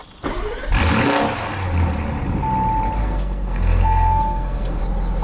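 Lamborghini Urus Esteso's twin-turbocharged V8 starting through its Novitec exhaust with the valves closed: a sharp flare as it catches, then a steady idle with a brief swell about three and a half seconds in. A car warning chime beeps about every one and a half seconds over the idle.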